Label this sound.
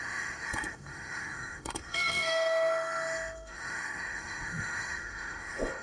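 birds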